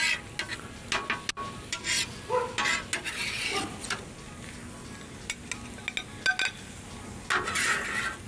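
Metal spatula scraping and clinking across a hot steel flat-top griddle, scooping up scrambled eggs, in a run of short scrapes and sharp taps, with a faint sizzle underneath.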